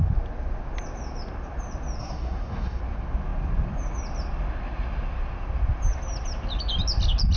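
Small songbirds chirping in short repeated phrases of three or four quick falling notes, with a busier flurry of calls about six and a half seconds in. Under them is a faint low rumble that starts to build near the end as an electric train approaches.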